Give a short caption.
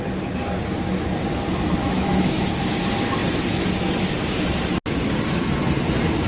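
A diesel-hauled passenger train passing along the platform.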